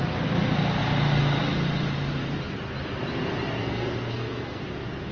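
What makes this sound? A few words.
vehicle engine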